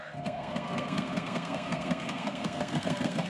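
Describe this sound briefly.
Sailrite sewing machine running at speed, stitching sunshade mesh fabric with a fast, even rhythm.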